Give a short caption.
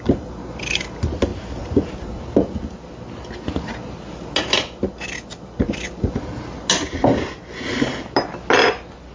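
Knife cutting potatoes, with chunks dropping into a metal pot in scattered clicks and knocks.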